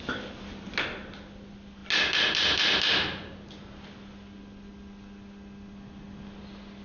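Knocking on a wall: two single knocks, then about a second and a half later a loud rapid run of about six knocks.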